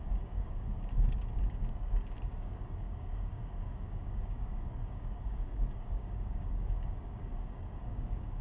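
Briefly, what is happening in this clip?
A car driving: steady low rumble of the engine and tyres on the road.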